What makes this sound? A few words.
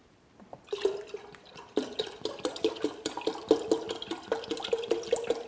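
pouring soda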